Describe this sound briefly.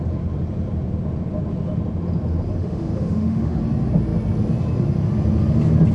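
Heard from inside a 2009 NABI 416.15 transit bus, its Cummins ISL9 inline-six diesel and ZF Ecomat 6HP594 automatic transmission run steadily under way.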